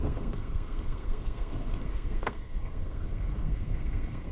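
Wind buffeting the microphone over open sea, a constant low rumble with the wash of water around a small boat. A single sharp click about two seconds in.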